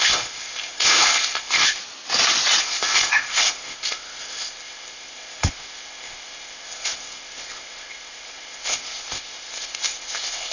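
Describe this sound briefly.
Handwork among dry bamboo litter: sharp knocks of a hand tool striking wood and ground, with dry leaves and sticks crackling. A few separate knocks come first.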